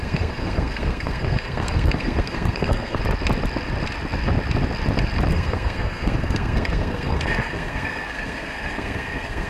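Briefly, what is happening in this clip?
A road bicycle race pack setting off from a standstill, heard through an action camera.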